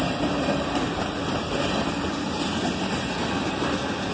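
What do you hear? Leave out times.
Freight cars rolling past: a steady rumble and rattle of steel wheels on the rails as covered hopper cars and a centerbeam lumber car go by.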